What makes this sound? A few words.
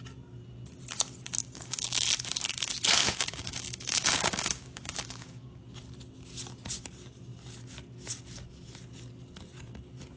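card pack wrapper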